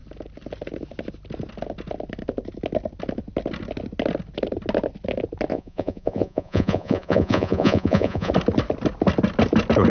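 Hoofbeats of several horses pulling carriages, a fast stream of knocks over the rumble of the carriages. They rise out of near silence and grow louder as the carriages approach, loudest in the last few seconds.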